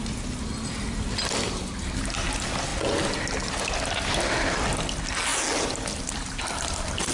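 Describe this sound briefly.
Water trickling and splashing in short, irregular spells, as of someone scooping and washing with water, with a few sharp drips or ticks in between.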